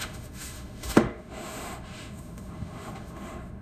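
Soft scraping and rubbing of a pastry blender cutting butter into flour in a glass bowl, with one sharp knock about a second in.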